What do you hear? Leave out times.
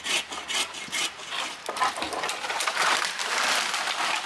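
A small sapling being cut through at its base: irregular knocks and cracking, splintering wood.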